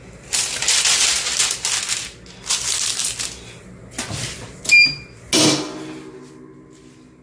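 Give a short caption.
Hands rustling and smoothing parchment paper over a onesie on a heat press platen.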